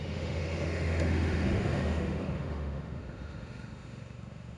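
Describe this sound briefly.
A road vehicle passing close by.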